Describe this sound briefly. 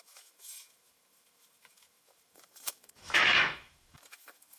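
Table saw cutting a bevel along a narrow wooden strip.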